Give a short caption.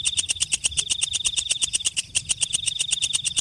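Green leaf-winged katydid (walang kecek) stridulating.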